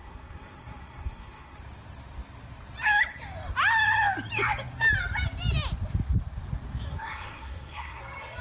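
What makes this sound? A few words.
child voice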